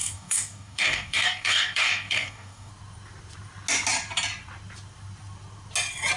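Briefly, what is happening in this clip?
A spoon stirring and pushing rice and dal about in water in a Hawkins pressure cooker pot.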